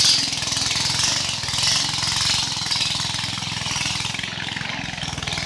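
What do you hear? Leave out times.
Motor of a river longboat running steadily while underway, a constant low hum, with a hiss of water rushing past the hull.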